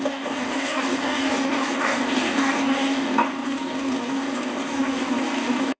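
Curry paste with brown sugar sizzling and bubbling as it caramelizes in a pan, stirred and scraped with a wooden spoon, over a steady low hum. The sound cuts out abruptly about five and a half seconds in.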